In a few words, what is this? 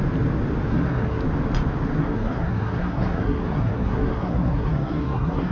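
traffic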